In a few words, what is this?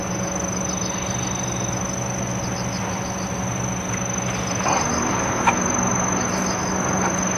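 insect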